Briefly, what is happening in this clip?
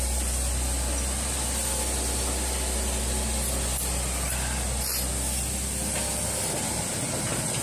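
Hitachi crawler excavator's diesel engine running steadily under load while the machine digs a ditch, with a few sharp knocks.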